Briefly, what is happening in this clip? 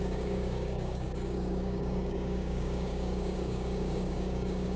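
Portable sawmill's engine running steadily under load as the mill saws a walnut log.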